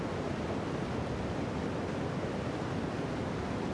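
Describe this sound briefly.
Creek water cascading over rock steps into a pool, a steady, unbroken rush of white water.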